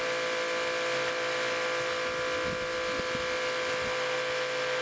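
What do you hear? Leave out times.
A pressure washer running steadily, its motor and pump holding one constant pitch while the wand sprays water.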